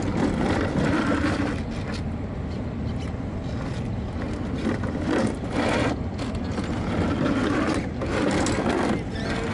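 RC rock crawler truck climbing a steep rock face, its motor and gears running slowly under load. Several sharp scrapes and knocks of tyres and chassis on the stone come in the second half.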